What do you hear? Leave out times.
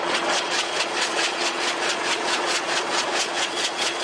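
A passenger train with LHB coaches running at speed, heard from an open carriage door.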